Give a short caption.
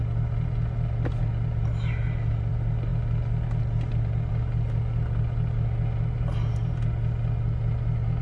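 Steady low hum of a car's air conditioning running in the cabin, with a couple of faint clicks as the two halves of a carbon-fibre shift knob are pushed together on the shifter.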